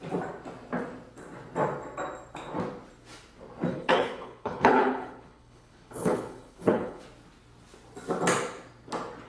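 Knocks, bumps and scrapes of wooden plywood mold parts being handled and fitted together by hand, a dozen or so irregular sounds of varying loudness.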